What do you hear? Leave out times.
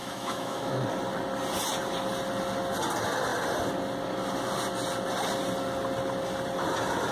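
Steady electrical hum of commercial kitchen equipment.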